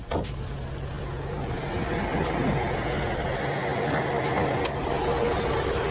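Audi RS5 Sportback's 2.9-litre twin-turbo V6 idling steadily, the hum growing slightly louder towards the end. A sharp click comes about a third of a second in and another near five seconds.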